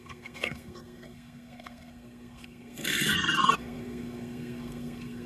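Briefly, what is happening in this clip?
Stack of rare earth disc magnets rubbed on 240-grit sandpaper to rough them up.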